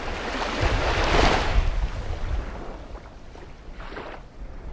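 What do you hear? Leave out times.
Baltic Sea surf.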